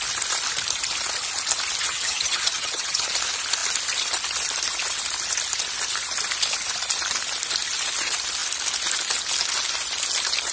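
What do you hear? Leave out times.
A dense mass of hybrid magur catfish thrashing and gulping feed pellets at the water surface: continuous splashing and crackling of churned water.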